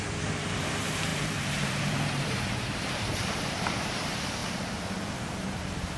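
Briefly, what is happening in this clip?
Heavy surf breaking and rushing, with wind buffeting the microphone and a steady low drone from the 47-foot motor lifeboat's diesel engines underneath.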